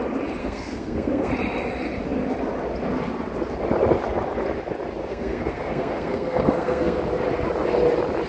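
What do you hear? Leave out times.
Street traffic: a motor vehicle's engine running and passing.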